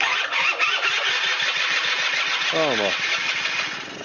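Two-stroke engine of a 1996 Rexy 50 scooter being started on starting spray, catching about a fifth of a second in and running rough and rapid for about three and a half seconds before dropping away near the end. It fires only on the starting aid, not yet on fuel from the carburettor.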